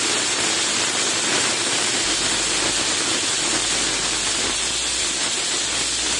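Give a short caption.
Pressure cooker whistling.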